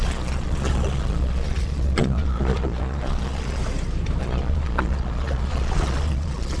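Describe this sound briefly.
Steady low drone of the fishing boat's engine running at idle, with wind and sea noise and a few scattered light clicks.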